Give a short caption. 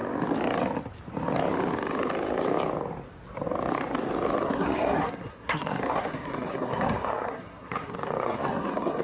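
Skateboard wheels rolling on a concrete skatepark ramp.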